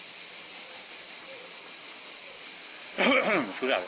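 Insects shrilling steadily in a high, evenly pulsing drone. Near the end a man's voice and a cough break in briefly.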